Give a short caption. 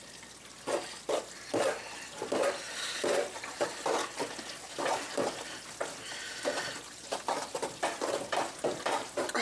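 Spaghetti being stirred and worked in a pot: a busy run of irregular wet clicks and squelches.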